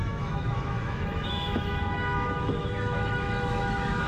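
A horn sounding as one long steady blare over a heavy, continuous rumble of street traffic.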